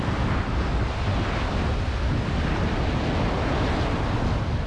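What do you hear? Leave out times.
Small ocean waves breaking and washing up a sandy shore in a steady wash, with wind buffeting the microphone in a low rumble.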